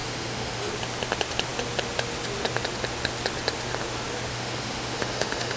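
A small dog being played with by hand: irregular quick light clicks and ticks, bunched in runs, over a steady hiss.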